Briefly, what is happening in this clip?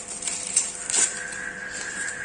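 Workshop background: a steady mechanical hum of a few fixed tones, with scattered light clicks and taps.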